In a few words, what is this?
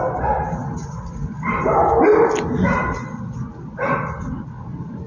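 dog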